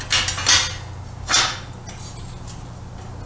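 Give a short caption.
Irregular metal clanks, clicks and knocks as a steel axle truss is handled and fitted against a Ford Sterling 10.5 axle housing.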